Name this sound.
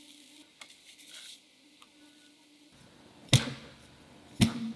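cake pan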